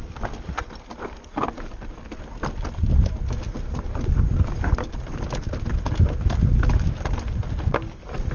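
Mountain bike rolling down a rocky trail: tyres and frame knocking and clattering over loose stones in an irregular patter of sharp clicks, over a low rumble of ground and wind noise on the bike-mounted camera. The rumble grows louder about two and a half seconds in.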